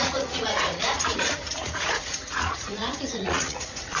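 A golden-coated dog making soft, faint vocal sounds close by, with faint voices.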